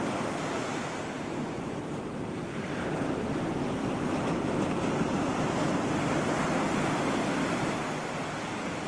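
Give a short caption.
Ocean surf: waves breaking and washing in.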